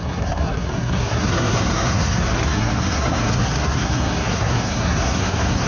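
Loud wind and road noise of a car at full speed, rushing in through an open window during a highway race pull. It swells about one and a half seconds in and then holds steady, with no clear engine note above it.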